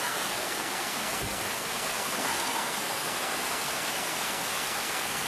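Steady rush of a white-water river running over rapids.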